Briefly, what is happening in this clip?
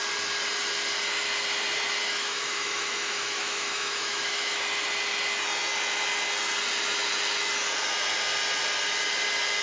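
Small handheld electric hot-air blower running, used over alcohol ink on paper.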